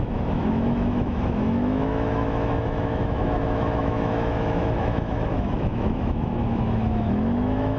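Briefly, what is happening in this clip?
ATV engine running under throttle while riding.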